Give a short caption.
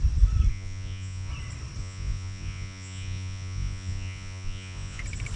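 Outdoor ambience at the water's edge.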